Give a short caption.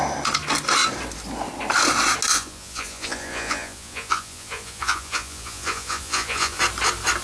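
Small metal clinks, taps and scrapes as the brass boiler and tinplate base of a Mamod model steam engine are handled and worked apart by hand.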